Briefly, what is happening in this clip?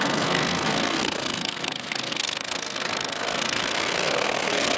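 Engines of several racing go-karts running and revving as the karts lap a dirt oval, their pitch rising and falling as they pass.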